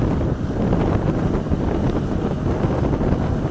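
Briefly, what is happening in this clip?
Train running along the track, heard from an open carriage window: a steady rumble of wheels on rail with wind blowing across the microphone and occasional knocks.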